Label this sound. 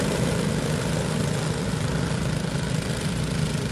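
go-kart engine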